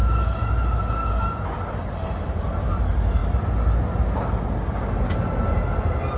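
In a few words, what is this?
diesel locomotive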